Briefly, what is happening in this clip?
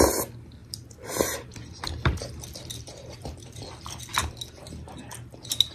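A person chewing instant noodles close to the microphone.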